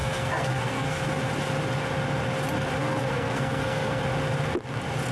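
Steady machinery and ventilation hum inside a battleship's fire-control plotting room, with a thin steady whine over it. The whine cuts out with a brief dropout about four and a half seconds in.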